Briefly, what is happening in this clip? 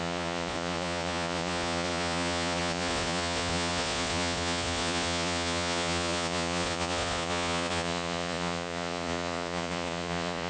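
Heavy sea surf breaking over rocks and onto sand: a continuous rush of foaming water that slowly swells and eases.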